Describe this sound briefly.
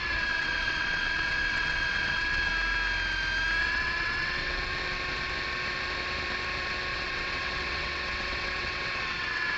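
Electric motor and rotor drive of an MJX F645 RC helicopter whining steadily, as heard from its onboard camera in flight. The pitch steps up and down several times as the throttle changes.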